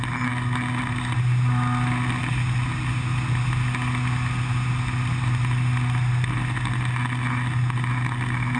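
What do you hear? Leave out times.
ParkZone Radian's brushless electric motor and propeller running steadily in flight, a loud, even hum heard close up from atop the wing, with airflow hiss over it.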